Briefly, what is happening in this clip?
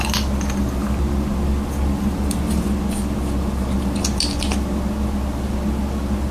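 Scattered sharp plastic clicks from small makeup containers being handled and opened, a jar and a lip-tint tube with its applicator cap pulled off.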